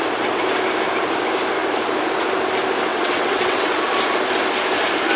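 An approaching freight train led by two coupled EF81 electric locomotives, running on the rails with a steady rumble and a continuous hum.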